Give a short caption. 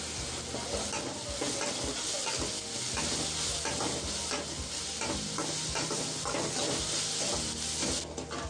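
Chopped onions frying in hot oil in an aluminium kadai, sizzling while a metal spatula stirs and scrapes the pan with many short clicks and knocks. The onions are being sautéed toward golden brown.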